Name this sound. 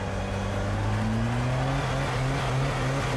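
car engine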